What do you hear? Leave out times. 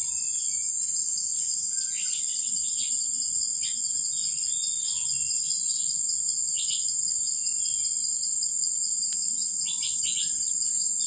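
A steady, high-pitched insect chorus, with many brief high chirps scattered through it.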